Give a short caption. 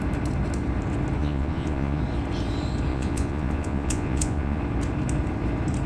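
Low steady background noise with a few faint scattered clicks.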